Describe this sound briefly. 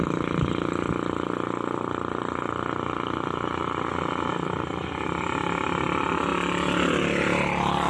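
Road traffic: motor vehicle engines, likely motorcycles, passing on the road.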